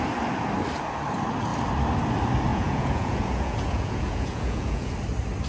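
Road traffic on a city street: a steady rush of car tyres and engines going by, over a low rumble.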